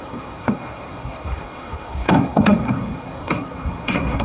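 Knocks and plastic clatter of a fuel can and caps being handled while a chainsaw is refuelled, with two sharper knocks about halfway through and a few more near the end.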